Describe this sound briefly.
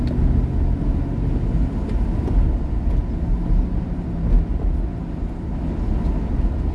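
Car's engine and road noise heard from inside the cabin while driving, a steady low rumble.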